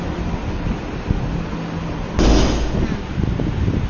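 Handling noise as the paper notes in front of the phone are changed: a sudden loud rustle and knock about two and a half seconds in, dying away into smaller crackles. Before it, a faint steady hum.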